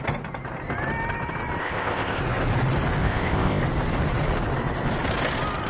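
Wooden roller coaster train rumbling down its first drop, the noise of the wheels on the track and the rushing air building quickly to a peak mid-way and easing slightly as the train climbs the next hill.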